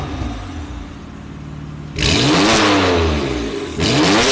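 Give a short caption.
BMW M4 F82's twin-turbo straight-six, straight-piped through an ARMYTRIX turbo-back exhaust, revved again and again, each rev rising and falling in pitch. First come four short revs.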